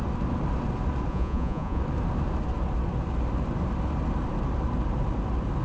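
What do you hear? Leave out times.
Car driving at a steady speed: a constant low rumble of tyres and engine, with a faint steady whine running through it.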